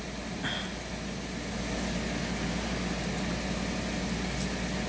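Steady low background hum with a faint hiss, and a few faint light clicks near the end from a fine metal ball chain being handled.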